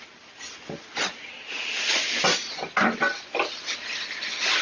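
Plastic trash bag crinkling and rustling as it is fitted into a small stainless steel step bin. A few sharp clicks and knocks come from the metal can along the way.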